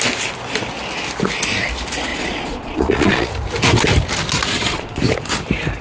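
Irregular footsteps crunching and knocking on rubble and broken floor debris as a person clambers into a derelict building, busier in the second half, with a couple of short grunts from the effort.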